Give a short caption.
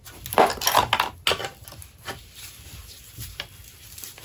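Power driver run in short bursts, spinning out the crankcase side-cover bolts of a Yamaha Moto-4 350 engine. It gives a few bursts early on.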